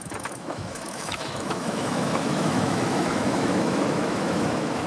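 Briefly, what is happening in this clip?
Waves breaking and washing back over a beach of round stones.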